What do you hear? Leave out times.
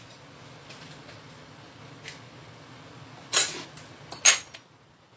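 Kitchen handling sounds: a few sharp clicks and knocks as a vegetable peeler and vegetables are handled at a plastic bowl on the counter.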